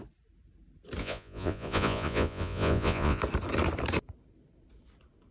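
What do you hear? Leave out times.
Packaging crinkling and tearing in short spells.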